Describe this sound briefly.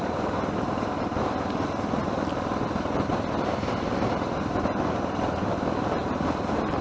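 Steady engine and road noise of a vehicle on the move, slowly growing a little louder through the stretch.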